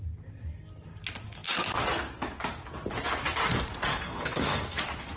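Vinyl wrap film rustling and crinkling as it is handled and worked over the car's body, in a run of rough bursts that starts a little under one and a half seconds in, after a quiet start.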